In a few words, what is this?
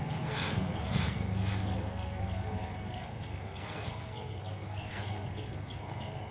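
rooster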